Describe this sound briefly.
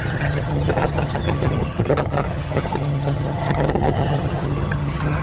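Plastic clicks and scrapes of a multi-pin wiring connector being worked loose from a module under the dashboard, over a steady low rumble.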